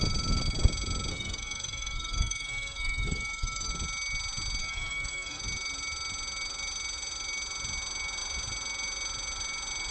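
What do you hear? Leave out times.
Level-crossing warning bell ringing steadily as the barrier arm lowers.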